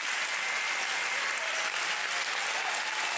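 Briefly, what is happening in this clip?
Large audience applauding steadily, with a few cheers rising over the clapping.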